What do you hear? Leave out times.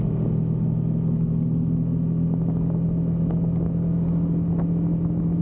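Yamaha XMAX scooter's engine running at road speed.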